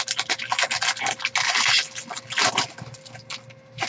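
Quick, irregular crinkling and crackling of a foil trading-card pack wrapper as it is torn open by hand and the cards are worked out of it.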